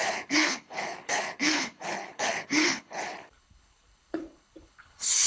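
A woman panting hard after a gasp, about nine quick breaths in three seconds. Then two small clicks as a basin tap is turned, and water starts running from it about five seconds in, steady to the end.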